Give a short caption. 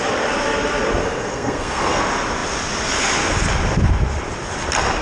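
Wind rushing over a helmet-mounted camera microphone as the wearer skates on an ice rink, mixed with the scrape of skate blades on the ice.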